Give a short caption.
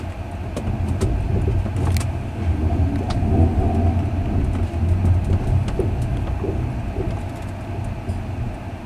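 Night train rolling, heard from inside a couchette car.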